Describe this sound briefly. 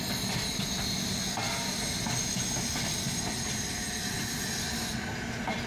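Rajdhani Express coaches rolling past, their wheels clicking over the rail joints in a steady clickety-clack under a constant rumble.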